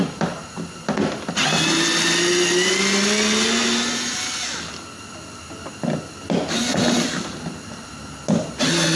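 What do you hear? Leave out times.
Small cordless electric screwdriver with a Torx 25 bit, backing out the window regulator motor's mounting screws.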